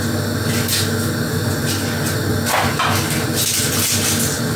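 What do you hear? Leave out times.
Scattered light clicks and knocks of small bowls and a plastic food container being handled on a kitchen counter, over a steady low hum.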